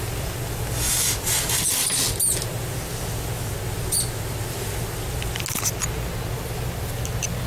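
Steady low hum with faint rustling and scraping, a short high squeak about three and a half seconds in and a sharp click about five and a half seconds in.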